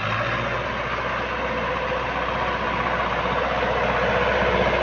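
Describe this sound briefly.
Tractor diesel engine working under load as it pulls a mounted plough through the soil.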